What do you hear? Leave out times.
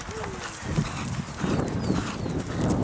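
Horse's hooves on grass turf as it lands over a show jump and canters on.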